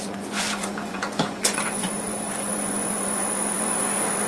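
Laguna Revo 1836 wood lathe switched on with a click, its motor bringing a heavy green cherry blank up to speed: a steady high whine comes in and the running noise slowly grows louder. A few light knocks come before it as the blank is handled.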